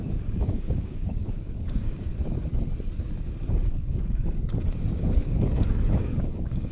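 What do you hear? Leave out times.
Wind rushing over the microphone of a mountain bike descending a dirt trail, with tyre rumble on the ground and a few sharp knocks over bumps.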